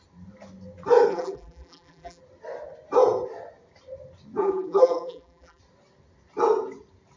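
A dog barking: five loud barks a second or two apart, two of them close together in the middle, with a few quieter yips between.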